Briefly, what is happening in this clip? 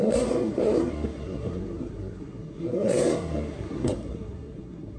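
Ford Mustang GT's 5.0 V8 through a Magnaflow dual catback exhaust with quad tips.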